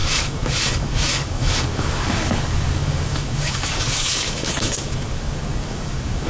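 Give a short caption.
Hands rolling a ball of soft nerikiri bean-paste dough between the palms.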